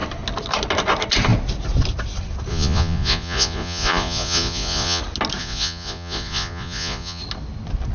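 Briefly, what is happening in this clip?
Hand ratchet with an extension and spark-plug socket clicking in several short bursts, with light metal tool clatter, as a spark plug is given its final tightening.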